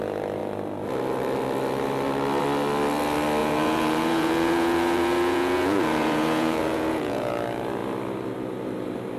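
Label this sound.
motorcycle engine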